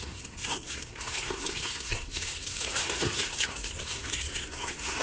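Garden hose stream pouring into a shallow paddling pool and over wet dogs standing in it, a steady trickling splash of water.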